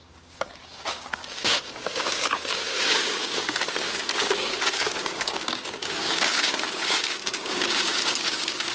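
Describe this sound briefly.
Wet concrete poured and scraped from a bucket into the hollow cores of concrete blocks, a rough grainy rushing sound.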